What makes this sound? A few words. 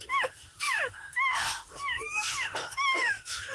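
puppy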